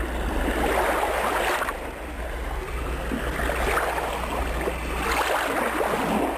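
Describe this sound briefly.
Ocean surf.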